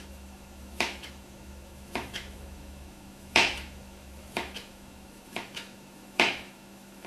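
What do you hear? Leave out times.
Small kitchen knife slicing a banana into rounds on a plastic cutting board.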